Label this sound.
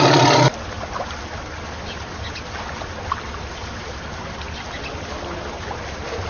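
serval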